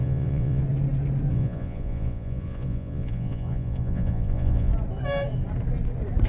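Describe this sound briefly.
Moving road vehicle with engine drone and rushing road and wind noise.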